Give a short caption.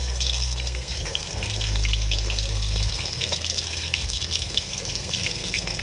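Whole tilapia deep-frying in a wok of oil: a steady sizzling hiss dense with small crackles, over a low rumble.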